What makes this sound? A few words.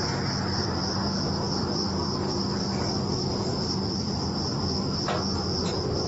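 cricket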